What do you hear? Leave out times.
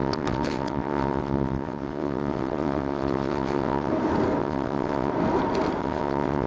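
Bicycle riding noise picked up by a bike-mounted camera: a steady rolling hum from the tyres on the trail, with scattered sharp knocks and rattles from bumps.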